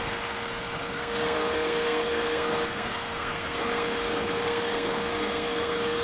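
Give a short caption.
Band sawmill running and sawing boards from a large log.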